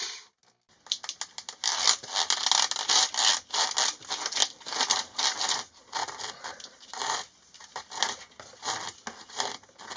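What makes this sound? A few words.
cordless drill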